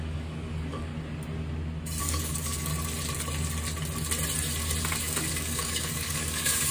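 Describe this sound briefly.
Cubes of Hida wagyu beef cheek sizzling as they sear in a stainless pot over a gas burner.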